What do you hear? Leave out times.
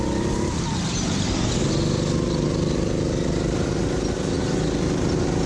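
Go-kart engine under racing load.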